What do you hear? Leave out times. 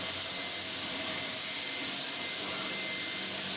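LINAX electric floor grinder grinding a concrete floor, running steadily together with its attached dust-collector vacuum, with a steady high whine over the grinding noise.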